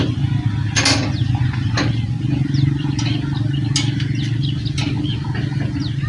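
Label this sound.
weighing scale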